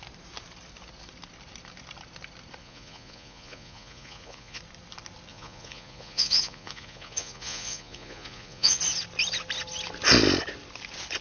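Young wild boar feeding: faint rustling and crunching at first, then from about five and a half seconds in, sharp high squeals, and near the end two loud squealing cries.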